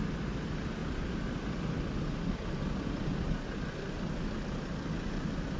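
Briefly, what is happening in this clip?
Road traffic.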